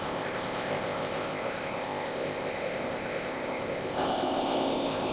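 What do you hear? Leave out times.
Wood-Mizer LX50 Start band sawmill running, its engine droning steadily while the band blade saws through a cherry log.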